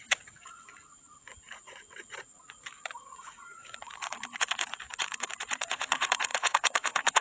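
Foil sachet of herbicide powder handled and then shaken and tapped as the powder pours out into a bucket of water: a few faint crinkles at first, then about halfway through a quick, even run of crinkly ticks, about ten a second, that grows louder to the end.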